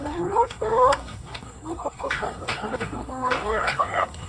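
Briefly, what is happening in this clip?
A flock of hens clucking as they crowd round and peck at a banana.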